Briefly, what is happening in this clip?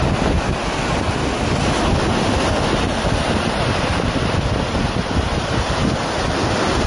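Wind buffeting the microphone in a steady, fluttering rumble over the rush of surf.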